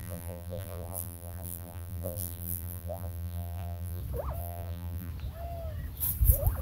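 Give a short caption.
A group of northern bobwhite quail making soft, short peeping and chirping contact calls while they feed, some notes rising quickly and some arched, several in a row.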